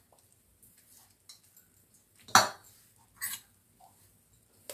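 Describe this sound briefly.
Steel spoon stirring and scraping puffed rice bhelpuri mix in a stainless steel bowl, with the rustle of the dry puffed rice.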